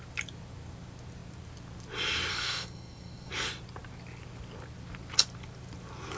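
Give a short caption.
A person chewing a large mouthful of cheese-topped lobster meat.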